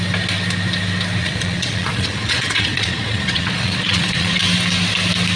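Bacon and sausage browning in a pan, stirred with a wooden spoon: scattered light clicks and crackles of the spoon and the spitting fat, growing busier from about two and a half seconds in, over a steady low hum.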